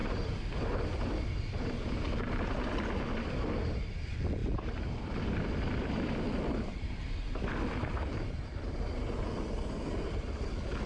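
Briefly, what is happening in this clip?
Wind rushing over the camera microphone as a mountain bike rolls fast over a gravel and dirt trail, knobby tyres crunching on the loose surface. The noise is steady and loud, easing for a moment a few times.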